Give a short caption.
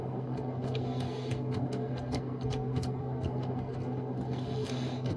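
Light metallic clicks and ticks, irregular and scattered, from a BKS key being turned in a BKS 8000 euro-profile cylinder, its cam rotating. A steady low hum runs underneath.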